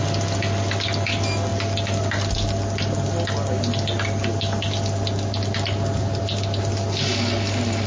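Bean cakes (akara) deep-frying in hot oil at a gentle, gradual fry: steady sizzling with frequent sharp pops and crackles, over a steady low hum.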